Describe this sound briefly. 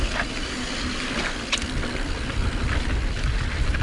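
Wind buffeting a helmet- or body-mounted action camera's microphone, with mountain-bike tyres rolling over a dirt trail during a fast descent. Occasional knocks and rattles from the bike over bumps.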